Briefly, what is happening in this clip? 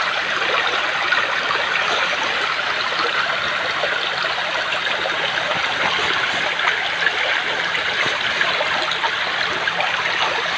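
A shallow stream flowing over stones and gravel, a steady wash of running water.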